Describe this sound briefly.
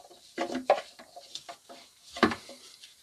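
Scattered light knocks, clicks and scrapes, irregular and with short pauses, as a replacement auxiliary drive-belt tensioner is worked by hand onto its mounting and locating peg.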